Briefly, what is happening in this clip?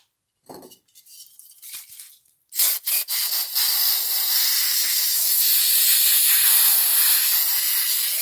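Aerosol engine degreaser sprayed onto the metal parts of a hand plane in a plastic tub: a few short spurts.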